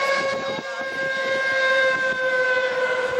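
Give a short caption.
Steam whistle of the paddle steamer Schiller sounding one long, steady blast.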